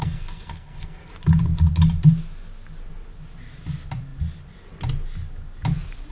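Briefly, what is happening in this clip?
Typing on a computer keyboard close to the microphone.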